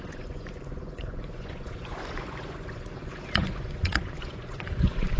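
Sea water lapping and splashing right at the microphone as a camera is held at the surface beside a surfacing whale shark, with several louder splashes in the second half. A steady low hum runs underneath.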